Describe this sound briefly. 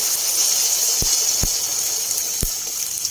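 Beaten egg with chopped chives poured into hot oil in a frying pan, sizzling loudly.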